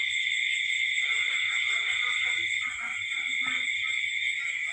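Insects chirring in a steady, high-pitched chorus that runs without a break, with soft voices underneath from about a second in.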